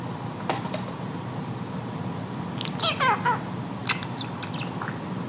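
Budgie giving a short warbling chirp about two and a half seconds in, with a couple of short chirps after it. A few faint sharp clicks are heard around it.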